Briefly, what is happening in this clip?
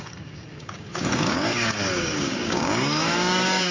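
Tanaka 20cc two-stroke brush-cutter engine pull-started.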